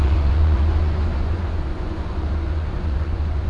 Ln., Sec., Guangfu Rd., East Dist., Hsinchu City - next to the highway
Standing next to the highway, traffic sound, Binaural recordings, Sony PCM D100+ Soundman OKM II